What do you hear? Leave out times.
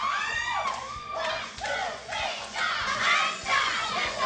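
Several young women's voices shouting a cheer chant together, high-pitched and energetic.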